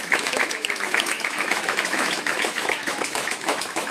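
A small group of people applauding, clapping by hand steadily.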